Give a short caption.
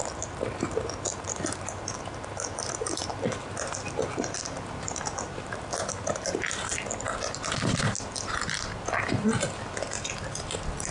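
Sulphur-crested cockatoos cracking seed in their beaks: a steady, irregular stream of sharp crunches and clicks.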